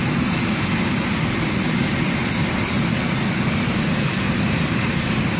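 Steady, loud low engine drone that does not change.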